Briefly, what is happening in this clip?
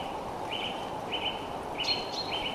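Forest ambience.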